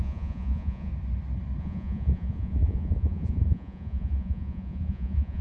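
Freight train rolling past, a steady low rumble that eases off a little about three and a half seconds in.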